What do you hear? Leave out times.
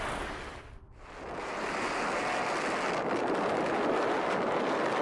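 Steady wind rushing over the microphone on a moving motorcycle, with road noise and no clear engine note.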